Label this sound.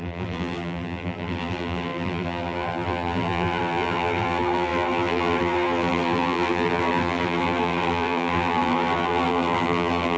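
train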